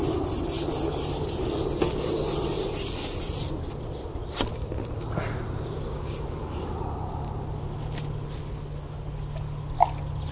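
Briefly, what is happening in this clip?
Carbon pole-fishing pole being shipped back by hand.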